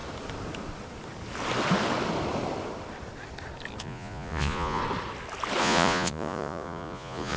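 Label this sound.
surf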